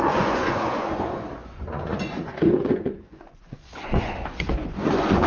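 Rustling handling noise from work at a car's front wheel, with one sharp knock about two and a half seconds in.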